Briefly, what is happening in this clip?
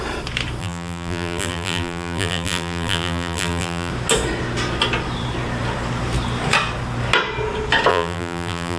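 Irregular metal clinks, taps and knocks as steel deck hanger pins and brackets are handled and worked into place on a zero-turn mower's cutting deck, over a steady low hum.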